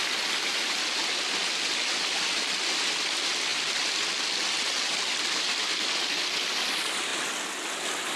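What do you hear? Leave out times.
Shallow river water rushing steadily over rocks.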